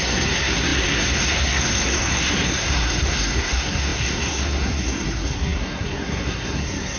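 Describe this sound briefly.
Autorack cars of a long freight train rolling steadily past, a continuous rumble of steel wheels on the rails. Faint high-pitched wheel squeal comes and goes as the cars take the curve.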